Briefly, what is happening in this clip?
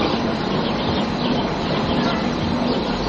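Birds chirping and calling over a steady background hiss.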